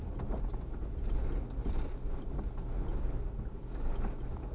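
Off-road vehicle crawling slowly over a rocky, snow-covered trail: a steady low engine and drivetrain rumble with scattered knocks, creaks and rattles as it rocks over the rough ground.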